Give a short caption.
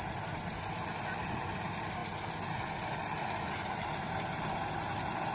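Kubota DC-93 rice combine harvester running under load as it cuts and threshes rice.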